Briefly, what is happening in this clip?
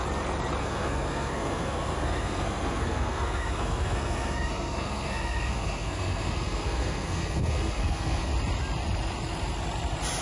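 Mercedes Actros 3240 tipper lorry's straight-six diesel engine running steadily while it powers the tipping hydraulics, raising the steel body until the load of asphalt planings slides out onto the ground.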